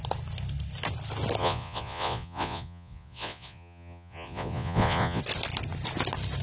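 Footsteps crunching and crackling over dry twigs and forest litter, in irregular crackles. They stop for a moment of near silence about three seconds in, then start again.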